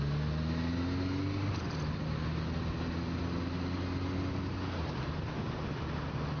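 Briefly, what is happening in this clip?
Honda CB1100EX's air-cooled inline-four engine accelerating hard.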